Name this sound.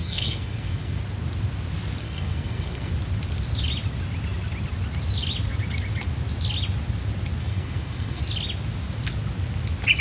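bird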